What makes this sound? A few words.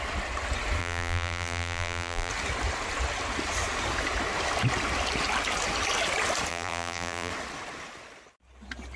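stream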